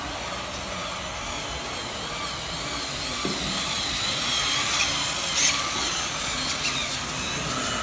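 Small electric drive motor of a hobby-scale robot car whining as it drives past, its pitch wavering up and down as it changes speed, over a steady hum of the hall. A short sharp click about five and a half seconds in.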